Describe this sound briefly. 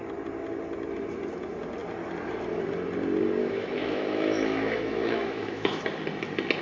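A motor vehicle's engine passing.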